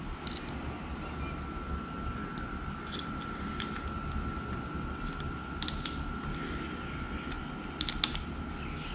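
Scattered small clicks and ticks of a hex key and metal parts being worked at an Urmosi aluminium thumb-throttle housing, with a quick cluster of three clicks near the end.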